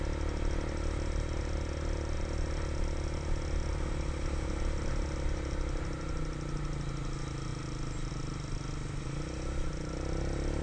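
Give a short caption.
Motorcycle engine running at road speed under a heavy, steady rush of wind.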